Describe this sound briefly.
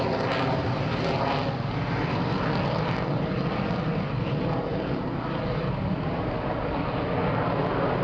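Dassault Rafale fighter's twin Snecma M88 jet engines running loud during low display manoeuvres. The jet noise is continuous, and its pitch sweeps up and down as the aircraft passes and turns overhead.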